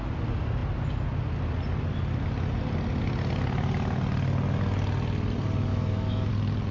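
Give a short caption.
Steady low rumble of road traffic.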